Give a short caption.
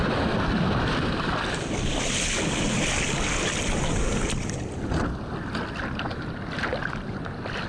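Breaking ocean whitewater rushing and splashing around a surfboard as it is paddled out through the surf, with wind buffeting the microphone and many short splashes throughout.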